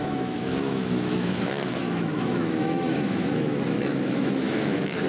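Several modified 110cc four-stroke underbone (bebek) racing motorcycle engines, revving up and down over one another as the bikes race.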